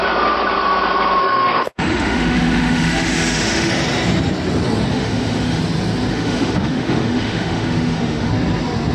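Hydraulic excavator's diesel engine running steadily close by, with a sudden break for an instant about one and a half seconds in before it carries on.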